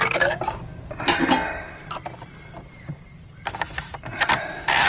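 Hard plastic cap and spout being handled and screwed onto a red RotopaX plastic fuel pack: irregular clicks, knocks and scrapes of plastic, with a louder scrape near the end.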